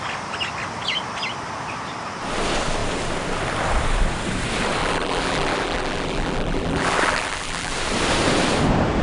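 Surf washing onto a beach in a steady rush of waves. It grows louder about two seconds in and swells again near the end.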